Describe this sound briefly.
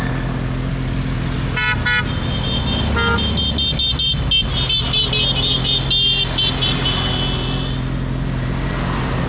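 Motorcycle engine running steadily on the move.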